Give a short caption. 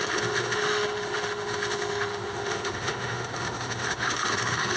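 Dwarf hamsters eating from a metal bowl of seeds and pellets: many tiny, rapid crunches and clicks as they crack and chew the food, over a steady low hum.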